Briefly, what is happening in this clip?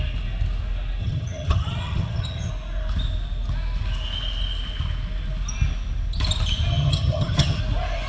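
A volleyball rally on a gym's hardwood court: the ball struck on the serve and on passes in sharp smacks, sneakers squeaking on the floor, and players calling out.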